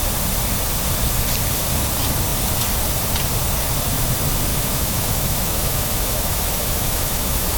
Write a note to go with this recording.
3 minute recording of my back garden recorded on a Yamaha Pocketrak